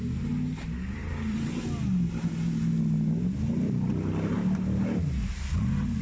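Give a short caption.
Off-road SUV engine revving hard as it churns through deep mud, its pitch rising and falling over and over as the throttle is worked.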